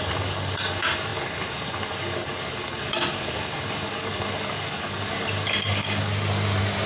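Chicken pieces sizzling faintly as they are stir-fried in an aluminium pot, turned with chopsticks and a metal spoon, with a few sharp clinks of the utensils against the pot; the loudest is about three seconds in. A low steady hum comes in near the end.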